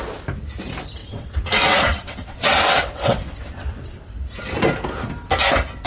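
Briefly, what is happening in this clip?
Kiln bricks clinking and knocking against one another as they are taken down and stacked during the unpacking of a wood-fired kiln: a run of irregular sharp knocks and clinks.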